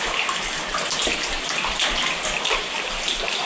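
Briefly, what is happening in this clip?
Steady rain falling, with many small separate drop ticks over an even hiss.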